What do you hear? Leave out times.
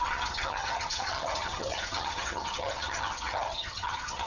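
A man urinating into a toilet bowl, the stream splashing into the water.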